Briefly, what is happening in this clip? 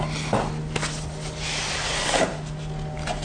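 Cardboard packaging being handled: a few light knocks and a short rubbing slide as a box sleeve is pulled off its inner box, over a faint steady low hum.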